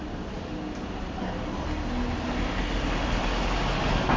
Guimarães, Largo da Oliveira - trashing bottles at Largo da Oliveira
abmience around one of the squares in the old part of Guimarães. people talking at tables, restaurant worker throwing out the trash, bells of the churches, homeless person shouting at tourists, old motorcycle passing by